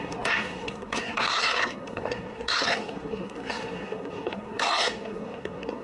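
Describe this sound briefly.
Close-miked eating sounds.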